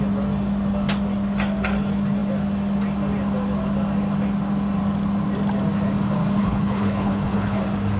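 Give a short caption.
A steady low hum over a background of noise, with a few faint clicks.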